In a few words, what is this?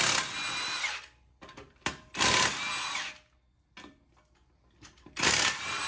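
impact wrench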